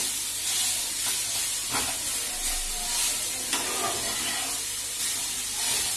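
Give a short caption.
Chopped green amaranth leaves sizzling in a pan as they are stir-fried, with frequent short scrapes and taps of a spatula against the pan.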